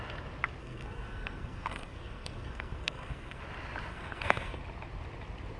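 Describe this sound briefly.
Steady wind rumble on the microphone, with a few light clicks scattered through.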